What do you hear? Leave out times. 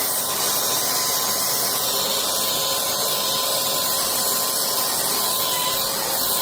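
Electric random orbital sander running steadily against the painted plywood of a wooden boat hull, sanding the paint off, with a vacuum hose drawing dust from the pad: a steady hiss with a faint whine.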